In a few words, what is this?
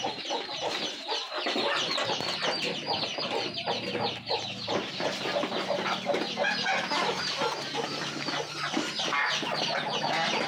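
chicken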